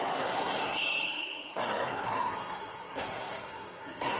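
Badminton rackets striking the shuttlecock in a rally, four sharp hits about one every second and a half, each ringing on in the hall's echo.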